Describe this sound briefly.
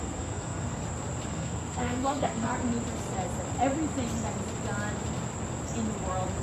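Crickets chirring in a steady chorus, a constant high-pitched shrill tone with no break.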